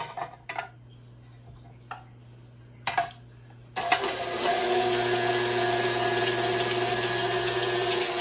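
Short plastic clicks and knocks as the fine grater drum and cheese are fitted into a slicer-shredder attachment. About three and a half seconds in, a KitchenAid stand mixer switches on and runs steadily, spinning the grater drum as it grates cheese.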